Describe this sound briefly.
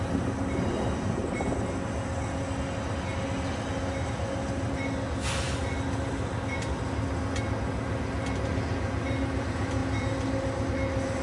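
Amtrak passenger train behind a GE Genesis diesel locomotive pulling slowly into the station: the diesel engine and the rumble of the wheels on the rails.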